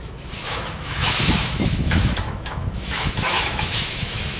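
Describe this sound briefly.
Steel rebar being bent by hand with a pipe lever on a nailed wooden jig: irregular metallic clinks and clanks as the bars and pipe knock against each other and the nails.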